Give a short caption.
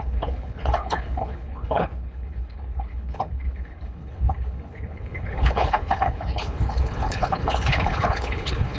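Riding a bicycle on city streets.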